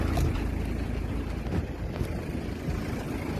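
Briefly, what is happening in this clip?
2001 Hyundai Porter mini truck's diesel engine idling steadily, with a few sharp knocks and clicks over it.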